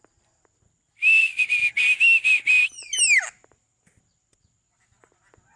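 Black-capped lory calling loudly: a harsh, rapidly pulsed screech starting a little over half a second in and lasting about a second and a half, ending in a few quick falling whistles.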